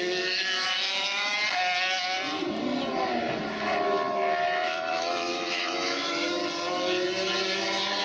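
High-revving racing motorcycle engines on track, the engine note dropping and climbing again several times.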